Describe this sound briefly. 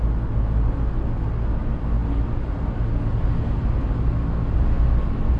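Steady low rumble of a large building's interior ambience, with faint thin tones over it.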